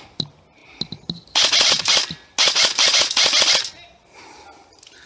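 Airsoft electric rifle firing two rapid full-auto bursts, each about a second long, the first starting about a second in and the second right after it, with a few fainter single clicks before them.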